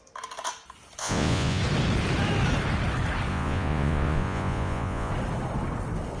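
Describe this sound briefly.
Ground firework fountains going off.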